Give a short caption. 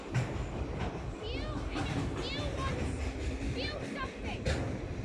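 Freight train of autorack cars rolling past at close range: a continuous rumble of steel wheels on rail, with rattling from the cars and scattered clanks and clicks.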